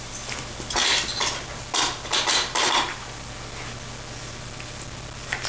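A Yorkshire terrier tussling with a plush hedgehog toy. About a second in comes a quick run of about six short, sharp noises over two seconds, then two faint ones near the end.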